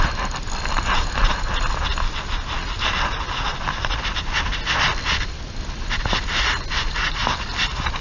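Spinning reel being cranked and the rod handled while a hooked fish is reeled in: a run of irregular scratchy rustles and small clicks.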